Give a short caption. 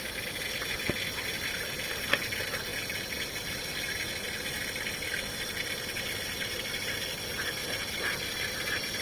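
Steady watery hiss heard underwater in a koi pond.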